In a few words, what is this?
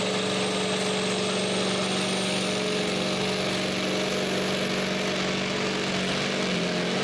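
truck engine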